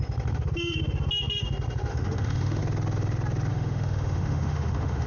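Road traffic at a bus terminus: a steady low engine rumble, with a vehicle horn honking twice in quick succession about half a second in.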